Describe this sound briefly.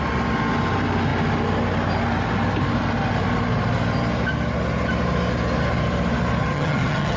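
New Holland T5 tractor's diesel engine running steadily as the tractor drives over a dirt road.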